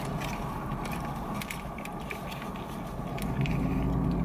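Steady hum inside a parked car's cabin, with the crinkle and small clicks of a paper burger wrapper being unwrapped and handled while eating. A deeper engine-like hum grows louder near the end.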